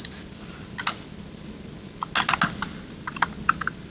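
Typing on a computer keyboard: scattered, irregular keystrokes with a quick flurry of taps about two and a half seconds in.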